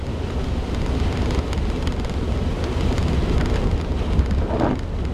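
Inside the cabin of a 2004 Suzuki Jimny creeping along a wet, rutted green lane: a steady low rumble of engine and tyres, with rain pattering on the body and windscreen. There is a brief knock a little after halfway.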